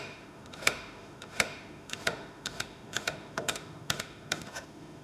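Skinning knife being touched up on a sharpener: about fourteen short, sharp strokes, wider apart at first and quicker toward the end, stopping shortly before the end.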